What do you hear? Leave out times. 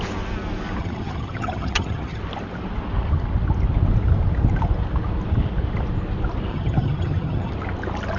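Wind and water noise around a small fishing boat.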